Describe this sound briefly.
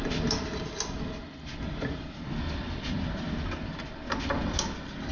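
Small screwdriver turning screws into a graphics card's metal heatsink frame: irregular light clicks and ticks of the driver tip and screw, over a low steady rumble.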